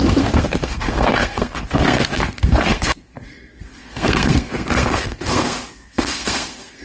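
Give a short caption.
Plastic covers and a mesh sack rustling and crinkling as they are handled and koorka (Chinese potato) tubers are tipped out of them into a stainless-steel colander.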